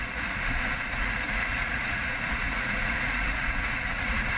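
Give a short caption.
Motorcycle riding along at road speed.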